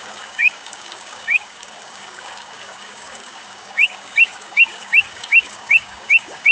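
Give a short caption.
Pied avocet calling.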